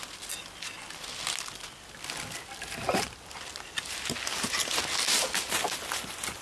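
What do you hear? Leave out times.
Footsteps crunching through dry fallen leaves and split firewood being set onto a woodpile, with a few sharp knocks of wood on wood.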